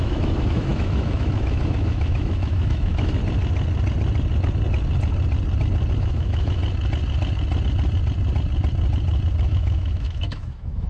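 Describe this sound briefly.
Motorcycle riding sound: a steady low engine rumble mixed with wind and road noise as the bike moves, including onto a gravel pull-off.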